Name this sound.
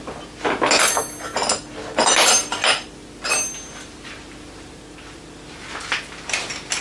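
cordless drill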